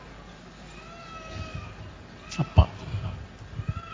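A pause in the talk: a handheld microphone being handled, with a sharp knock about three seconds in, the loudest sound here. Under it are faint, high-pitched, gliding calls.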